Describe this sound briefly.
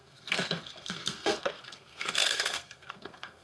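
Plastic toy handcuffs being snapped onto wrists and handled: a run of sharp clicks and clatter on a hard tabletop.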